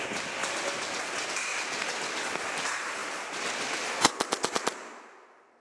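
Airsoft gunfire: a dense, continuous clatter of shots and impacts, then a rapid burst of about six sharp cracks about four seconds in, after which it goes quiet.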